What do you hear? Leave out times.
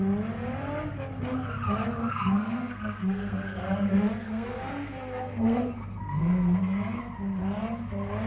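A car doing donuts.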